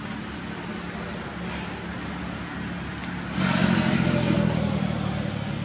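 A motor vehicle's engine running with a steady low hum, growing suddenly louder about three and a half seconds in and easing off again.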